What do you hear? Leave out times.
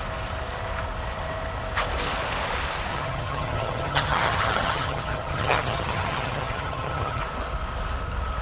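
Boat engine running steadily on open water, with a low wind rumble on the microphone and a faint steady whine.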